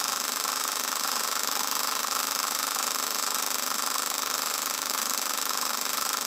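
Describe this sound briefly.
Film projector running steadily, its mechanism giving a continuous loud clatter.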